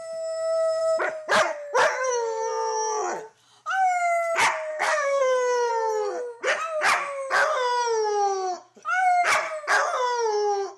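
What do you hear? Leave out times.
Young black wolfdog (wolf hybrid) howling: a run of long howls, each sliding down in pitch.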